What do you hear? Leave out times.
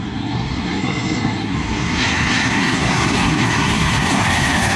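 Airliner passing low overhead on landing approach.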